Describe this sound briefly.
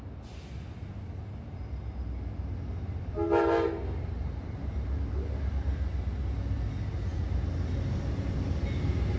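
Amtrak passenger train led by a GE P42DC Genesis diesel locomotive approaching and passing.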